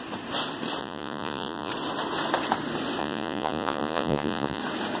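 Walking through grass with a handheld phone: irregular rustling and scattered soft clicks from footsteps and from the phone being handled as it is carried.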